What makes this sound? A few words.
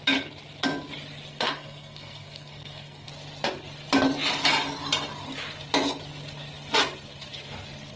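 stirring spoon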